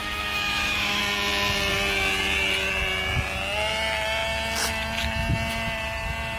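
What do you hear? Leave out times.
Cox .049 Tee Dee two-stroke glow engine of a SIG Herr Star Cruiser model airplane in flight.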